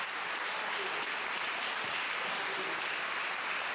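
Audience applauding at the end of a piece: dense, even clapping at a steady level.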